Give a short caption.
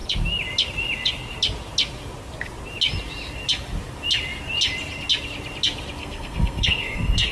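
Brown thrasher singing.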